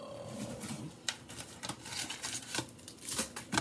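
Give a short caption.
Crinkling and rustling handling noises with scattered clicks and knocks.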